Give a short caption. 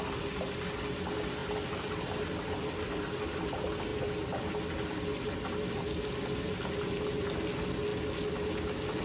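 Lobster head pieces deep-frying in a wok of oil at a hard boil: a steady sizzle peppered with small crackles, over the steady roar and hum of a gas wok burner on high flame.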